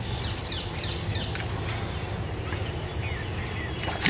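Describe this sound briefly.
Birds chirping over a steady low background rumble.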